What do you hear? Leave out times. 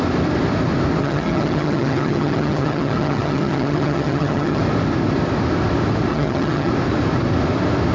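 Steady, even rush of creek water flowing through the canyon.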